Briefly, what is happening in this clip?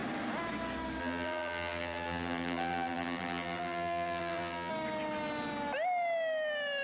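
Fire truck siren sounding as a tractor-drawn aerial ladder truck responds.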